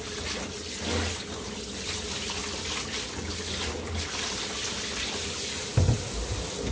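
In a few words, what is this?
water tap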